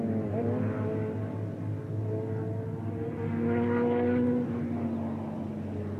Walking Holme motorbikes
motorbikes climbing up to Holme Moss summit
Dewsbury, Kirklees, UK, April 2011